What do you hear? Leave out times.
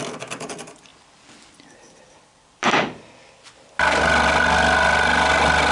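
Scroll saw running and cutting a tapered circle out of a stack of pine blocks.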